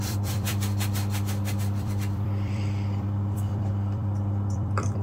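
A plastic fluted scone cutter scraping against dough and a wooden cutting board, a rapid run of scratchy strokes about six a second for a couple of seconds, then a few light clicks near the end. A steady low hum runs under it throughout.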